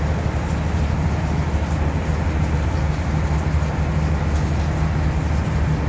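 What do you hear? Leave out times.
Ship's engine and machinery droning steadily and low, heard from on deck.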